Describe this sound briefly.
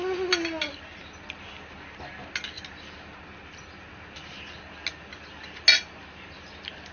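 Eating sounds: a few sharp clicks and clinks.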